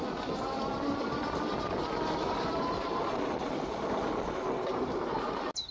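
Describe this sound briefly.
Electric bike being ridden: tyre and wind noise with a faint motor whine that drifts up and down in pitch.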